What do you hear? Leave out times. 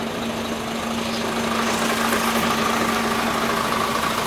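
Isuzu Forward dump truck's diesel engine idling steadily, growing louder as the microphone nears the engine.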